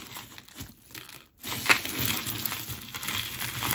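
Crinkling and rustling from hands rummaging through a lot of jewelry and its packaging, with a sharp click about two seconds in.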